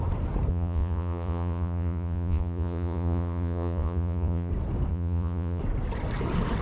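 Steady outdoor wind rumbling on the microphone, with open-air hiss from the harbour side and a short high sound about two and a half seconds in.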